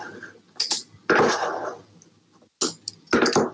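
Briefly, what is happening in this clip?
Irregular clattering and rubbing handling noises picked up by an open video-call microphone.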